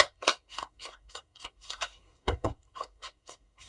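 A quick, uneven series of small sharp clicks and taps, several a second, as paper scraps are handled and worked at an ink pad on a craft table, with two dull thumps about two and a half seconds in.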